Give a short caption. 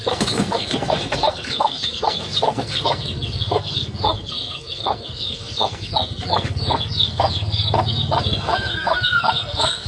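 Domestic chickens: a brood of chicks peeping in a fast, unbroken run of short high chirps, with a hen clucking among them.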